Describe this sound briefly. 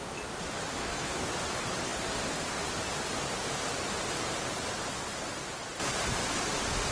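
Mountain stream cascading over rocks in small waterfalls, a steady rush of water.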